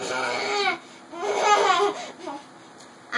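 Playful, wordless vocal sounds from children, in the babbling and laughing kind: two drawn-out sounds with a wobbling pitch in the first half, then a short one near the end.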